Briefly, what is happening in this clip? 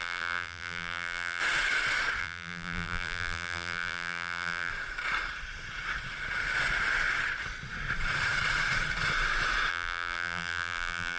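Skis scraping and carving on packed piste snow on a fast downhill run.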